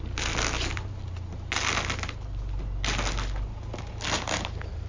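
Footsteps on sheets of 4 mm bitumen waterproofing membrane: four scuffing steps a little over a second apart.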